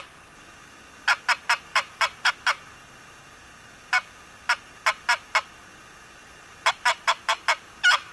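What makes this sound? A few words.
turkey call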